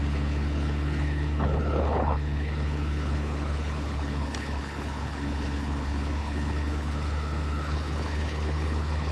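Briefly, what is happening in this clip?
Off-road vehicle engine running at a steady speed while riding, a low, even drone with little change in pitch.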